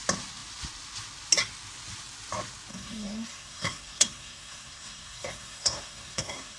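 Thinly sliced onions frying with a soft steady sizzle while a utensil stirs them round the non-stick pan, scraping and tapping sharply against it about once a second, unevenly spaced.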